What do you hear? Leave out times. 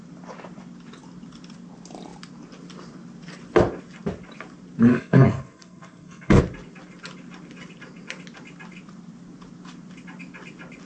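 A person chewing a sub sandwich: soft mouth sounds and small clicks over a steady low hum.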